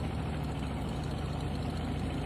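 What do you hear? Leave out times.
Motor of a narrow wooden river boat running steadily under way, with water rushing past the hull.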